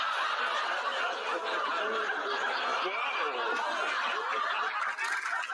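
Large studio audience laughing together after a punchline, a dense, sustained wave of crowd laughter.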